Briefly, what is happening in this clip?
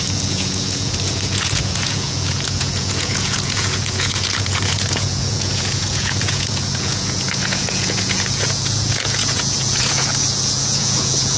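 Steady high-pitched insect chirring.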